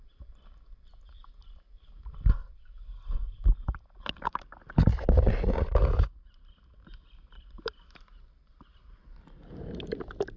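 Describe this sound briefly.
River water sloshing and gurgling close to the microphone as it dips in and out of the surface.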